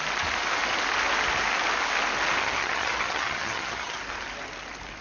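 A very large crowd applauding at the end of a speech. The applause swells over the first second or so, holds, then slowly dies away toward the end.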